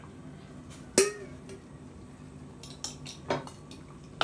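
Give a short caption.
Stainless steel stockpot and its glass lid clanking.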